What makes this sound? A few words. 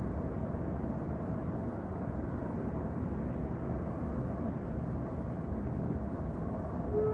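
drone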